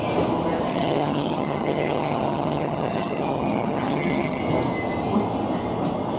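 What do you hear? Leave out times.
E233 series 7000-number electric train running slowly into a terminal platform as it brakes to a stop, heard from behind the cab. A steady rumble with thin, high squeals that come and go.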